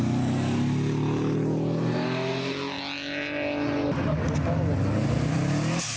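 Modified cars' engines accelerating hard away one after another, each exhaust note climbing steadily in pitch as it revs up. The sound switches abruptly to a different car about two-thirds of the way in and again near the end.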